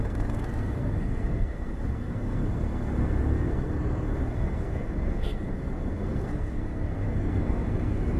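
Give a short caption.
Motorcycle engine running under way, heard from the saddle under heavy wind rumble on the microphone.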